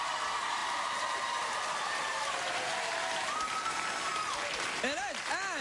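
Studio audience applauding for about five seconds, with one held cheer rising out of the crowd partway through. A man starts talking near the end.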